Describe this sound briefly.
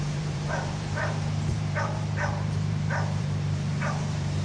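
A dog barking over and over, in quick runs of three or four barks, over a steady low hum.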